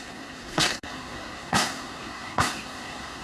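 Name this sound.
chopping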